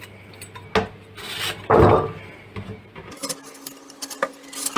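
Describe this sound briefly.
Kitchen knife slicing an unpeeled red apple held in the hand: irregular crisp cuts and clicks as the blade goes through the fruit, a few louder than the rest.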